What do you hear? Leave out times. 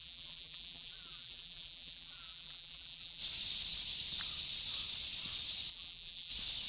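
Steady rain falling, a loud even hiss.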